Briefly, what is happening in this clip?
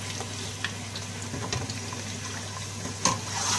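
Potato fries frying in a pot of hot oil: a steady bubbling hiss, with a few light clicks of a slotted spoon against the pot as the fries are lifted out to drain.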